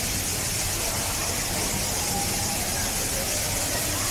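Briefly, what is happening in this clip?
Steady high-pitched hiss over a low hum, with faint scattered murmur of distant people's voices.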